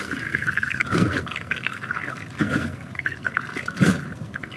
3-channel live mix with a pair of DPA 4060s and a JrF hydrophone. Recorded with a Sound Devices MixPre-3.
United Kingdom